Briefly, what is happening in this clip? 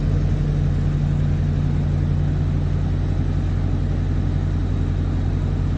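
4 HP twin-bag dust collector's electric motor and blower running in a test run, a steady, even hum.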